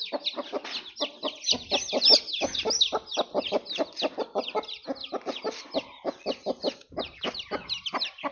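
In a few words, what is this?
chicken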